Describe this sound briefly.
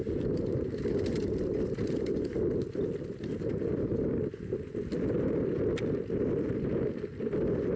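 Mountain bike descending a rough forest trail: constant heavy wind rumble on the camera microphone, with frequent clattering knocks as the bike rattles over roots and bumps.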